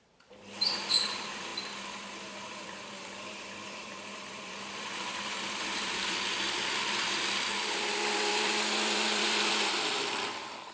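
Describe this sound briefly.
Stand mixer's spice-mill attachment grinding toasted caraway seeds.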